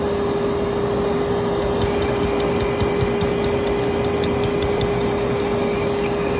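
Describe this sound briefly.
Vacuum cleaner running steadily with a constant hum, its hose nozzle at the entrance of an in-ground yellowjacket nest to suck up the wasps as they come and go.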